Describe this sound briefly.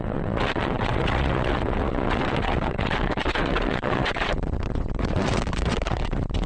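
A vehicle's engine and road noise picked up by an in-car dashcam microphone.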